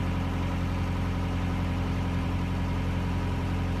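Narrowboat engine running steadily while the boat is under way: an even low drone that holds one pitch.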